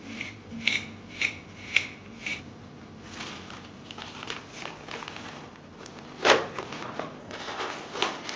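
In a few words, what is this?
fork and baking paper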